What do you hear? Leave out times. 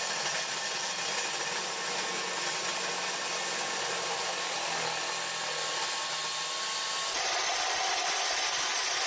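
Table saw and shop vacuum running.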